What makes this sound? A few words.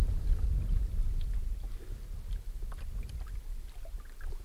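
wind noise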